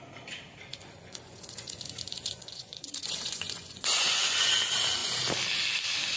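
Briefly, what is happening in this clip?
Food frying in hot oil: scattered light crackles and clicks.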